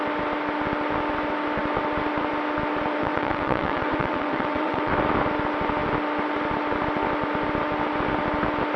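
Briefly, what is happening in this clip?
A Turnigy XP 3536 1000 kV brushless motor and propeller on an RC plane running at a steady cruise throttle: a steady hum with a strong rush of wind over the on-board camera's microphone.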